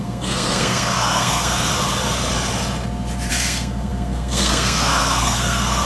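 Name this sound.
pencil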